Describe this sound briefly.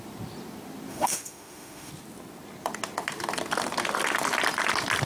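A golf club strikes the ball on a tee shot.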